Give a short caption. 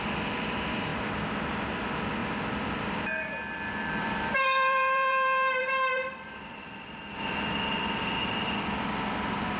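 Passenger train at a station platform.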